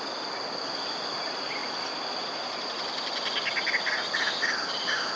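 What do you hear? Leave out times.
Insects trilling steadily at a high pitch over outdoor background hiss.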